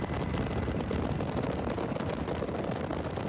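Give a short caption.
Steady whirring rotor noise of an aircraft in flight, with a faint constant high whine over it.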